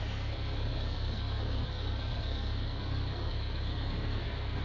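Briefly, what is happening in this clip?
Off-road 4x4 engines running at low revs, a steady low rumble as the vehicles idle and crawl on rock.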